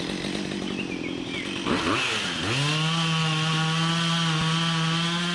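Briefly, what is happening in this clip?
Husqvarna chainsaw idling between short revs.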